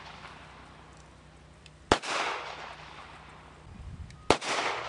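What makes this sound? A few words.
pistol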